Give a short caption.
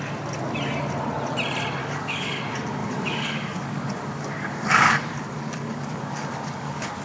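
Hoofbeats of a ridden American Quarter Horse filly on soft arena dirt: a run of soft, muffled footfalls.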